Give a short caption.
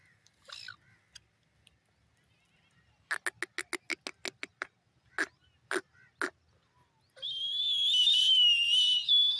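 A francolin (teetar) calling.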